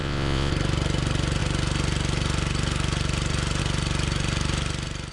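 Engine of a jukung outrigger fishing boat running steadily under way, a fast even pulsing with a hiss of wind and water over it; it fades in at the start and fades out near the end.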